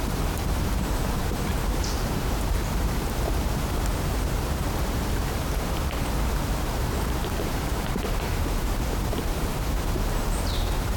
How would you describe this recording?
an open space in the forest. winter ambience, a pair of joggers passing by (sony d50)